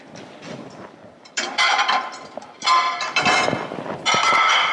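Metal cookware clanging and scraping in three loud bursts with a ringing metallic tone, over the faint sizzle of chicken frying in a pan of oil.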